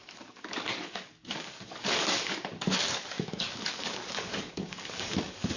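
Brown wrapping paper crinkling and rustling as it is pulled away from a cardboard box, then the cardboard box scraping and knocking as it is shifted and tipped by hand, in irregular strokes, loudest at the very start.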